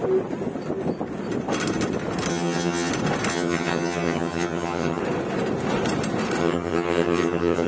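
A bus running on the road, its engine and road noise steady throughout, with a few brief rattles.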